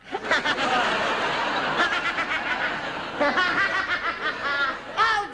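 Studio audience laughing, with a man's loud laughter rising over it from about one and a half seconds in.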